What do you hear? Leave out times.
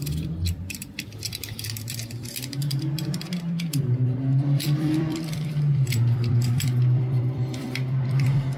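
Small clicks and taps of a precision screwdriver and hands working a diecast model car apart.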